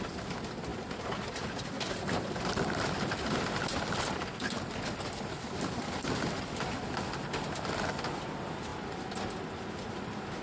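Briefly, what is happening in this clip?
Cabin sound of a 2007 Subaru Forester driving over a rough forest dirt track: a steady hum of engine, tyre and gravel noise, broken by many knocks and rattles as the car goes over bumps.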